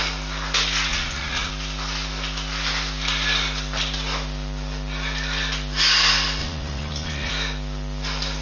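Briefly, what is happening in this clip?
Steady electrical mains hum, with a man's breathing and small movements on a mat as he holds a plank or push-up position.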